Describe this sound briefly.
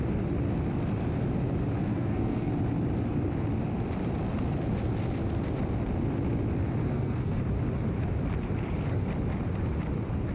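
Dirt bike engine running at speed on the bike-mounted camera, heavily buffeted by wind on the microphone.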